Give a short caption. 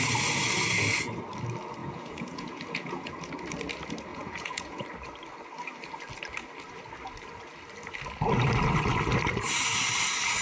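A scuba diver breathing through a regulator, heard underwater.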